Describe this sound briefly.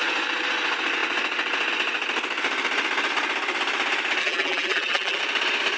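Kirloskar Mega T15 power tiller's single-cylinder diesel engine running steadily under load, with a fast rattling knock, as its rotary tiller works the soil to form bunds.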